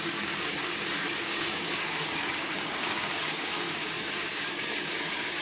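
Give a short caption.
Shower running: a steady hiss of water spray falling into a bathtub.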